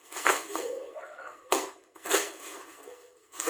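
Plastic parcel wrapping rustling and crinkling as it is handled and pulled open, in several short bursts.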